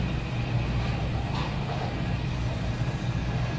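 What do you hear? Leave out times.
A low, steady engine rumble.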